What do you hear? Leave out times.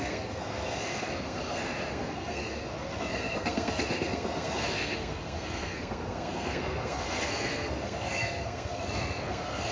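Double-stack intermodal freight cars rolling steadily past at speed: a continuous rumble of steel wheels on rail, with wheels clicking over rail joints in a steady rhythm.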